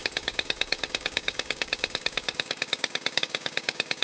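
BSA 300-watt ex-military charging set's small four-stroke engine running steadily, a fast even beat of about ten exhaust pulses a second; quite loud. It is running smoothly on its freshly rewound magneto coil.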